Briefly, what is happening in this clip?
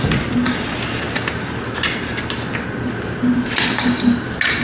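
Scattered clinks and knocks of an adjustable wrench and small metal parts being handled on a workbench while the mounting nuts of motorcycle turn-signal stalks are worked loose. A faint steady high-pitched whine runs underneath.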